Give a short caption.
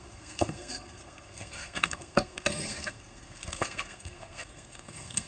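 A cleaver and a knife chopping boiled pork intestine on thick wooden chopping blocks: sharp knocks at irregular intervals.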